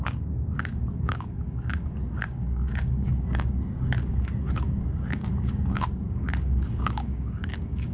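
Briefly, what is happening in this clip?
Raw basmati rice being chewed.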